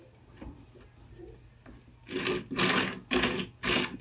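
Small plastic toy car rolled back and forth across a tabletop, a few short rolling rasps starting about halfway through, its front wheels not touching the table.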